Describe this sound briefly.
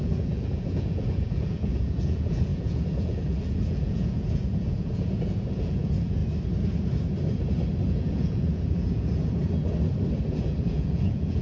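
Freight cars of a BNSF manifest train rolling past: a steady low rumble of steel wheels on the rails, with wheel clatter.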